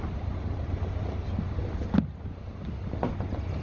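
Honda four-stroke outboard idling with a steady low hum while wind buffets the microphone. Two brief knocks come about two and three seconds in.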